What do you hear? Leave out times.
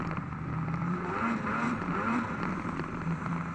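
Snowmobile engine running under way.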